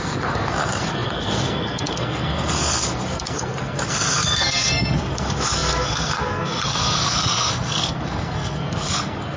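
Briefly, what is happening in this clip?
Metal straightedge scraped across a bed of sand in repeated strokes, screeding it level for paving blocks, with two sharp metallic clinks.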